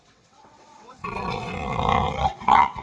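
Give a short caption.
Large pig squealing as it is restrained.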